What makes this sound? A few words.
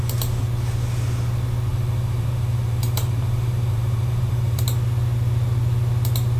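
computer keyboard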